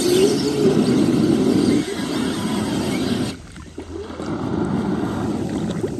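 Aiper Scuba S1 Pro robotic pool cleaner scrubbing along the pool's waterline, its motor running and its tracks and outflow churning and splashing the water at the surface. The churning dips briefly a little past halfway, then picks up again.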